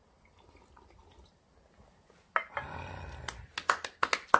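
Two people clapping their hands, a quick run of about eight sharp claps near the end, after a quiet stretch of drinking from small metal cups. About two and a half seconds in comes a knock, then roughly a second of drawn-out breathy exhaling.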